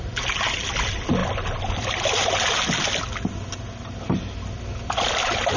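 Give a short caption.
Hooked black bass thrashing and splashing at the water's surface as it is reeled in. It comes in two bouts.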